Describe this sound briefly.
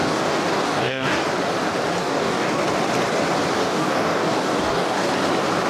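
Rushing water of a shallow, rocky river, running steadily over stones.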